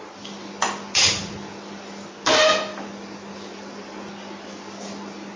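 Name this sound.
pouring water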